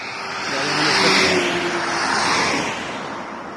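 A road vehicle passing close by, its engine and tyre noise swelling to a peak about a second in and then fading away.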